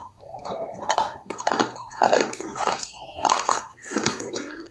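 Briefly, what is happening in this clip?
Biting and chewing pieces of a fired terracotta pot (matki): a long, irregular run of sharp crunches as the clay breaks between the teeth.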